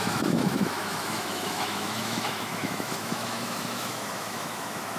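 Motorcycle engine revving loudly as the bike passes close by, about half a second in, then running more quietly and fading as it rides away.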